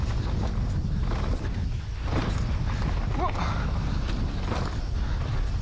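Wind buffeting the microphone of a body-mounted action camera on a downhill mountain bike at speed, over the bike rattling and knocking across a rough dirt trail. A short squeal comes a little past the middle.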